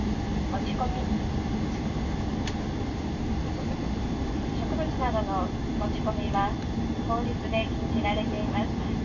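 Airliner cabin noise while taxiing after landing: a steady low rumble from the engines and the rolling aircraft, with a faint steady hum. Voices talking join from about halfway through.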